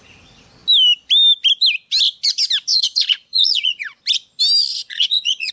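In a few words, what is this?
magpie-robin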